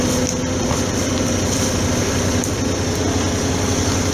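Engine of a lifted off-road SUV running at low revs, a steady low rumble with a faint hum that fades about a second in. A few sharp clicks sound over it.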